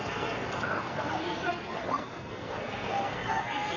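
Ballpark crowd chatter: many voices talking at once in the stands, with one voice calling out briefly about two seconds in.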